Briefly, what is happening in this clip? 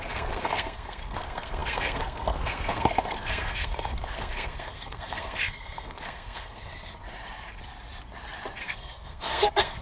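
Mountain bike ridden over grass and dirt, heard from an action camera on the rider: a steady low rumble of wind and tyres.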